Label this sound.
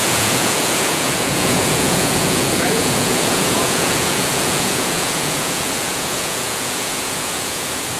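ocean waves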